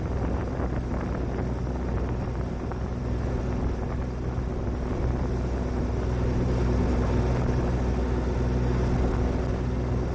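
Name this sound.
utility vehicle engine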